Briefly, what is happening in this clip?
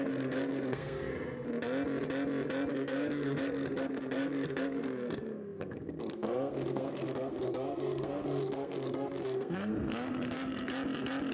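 BMW 635 CSi's straight-six running through a custom valved exhaust, revved hard and held at high revs.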